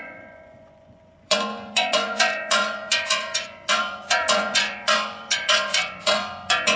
Playa Ancha - Gas Seller Percussion
Gas Seller are doing percussion at the back of the truck to announce he is passing by.
Recorded by a MS Schoeps CCM41+CCM8